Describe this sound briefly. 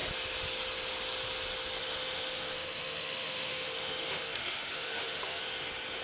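Rio Grande Southern No. 20, a 4-6-0 steam locomotive, hissing steam loudly and steadily.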